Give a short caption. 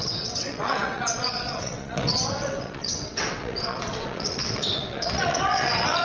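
Basketball being dribbled on a hardwood gym floor amid shouting voices from players and spectators, echoing in a large hall.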